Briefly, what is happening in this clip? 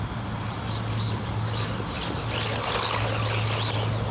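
Wltoys 144001 1/14-scale electric RC car driving on grass, its motor whining up and down in pitch.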